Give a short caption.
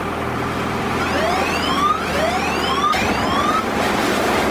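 Storm wind noise aboard a sailing yacht at anchor.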